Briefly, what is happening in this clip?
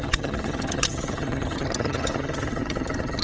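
A few clicks and knocks.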